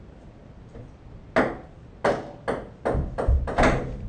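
Ping-pong ball bouncing on a wooden tabletop: a run of sharp clicks starting about one and a half seconds in and coming quicker toward the end, with a few low thuds among the last ones.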